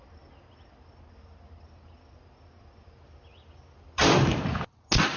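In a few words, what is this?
rifle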